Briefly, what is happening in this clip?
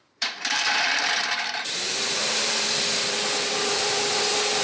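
Kärcher K1700 electric pressure washer running while its jet rinses a car wheel.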